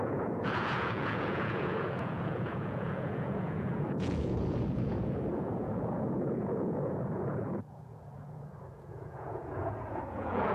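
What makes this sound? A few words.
jet aircraft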